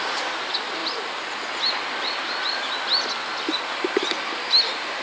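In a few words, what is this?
birds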